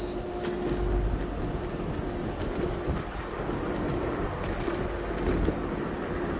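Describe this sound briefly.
Rumbling road and wind noise from riding a Sherman electric unicycle along city streets, with a faint steady hum for much of it and a few short knocks.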